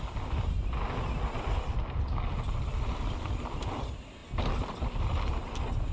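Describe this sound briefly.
Wind buffeting the camera microphone as a mountain bike rolls fast down a dirt forest singletrack, with tyre noise and frequent rattles and knocks from the bike over bumps.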